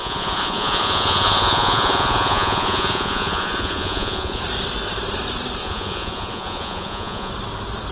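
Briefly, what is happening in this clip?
Street traffic noise.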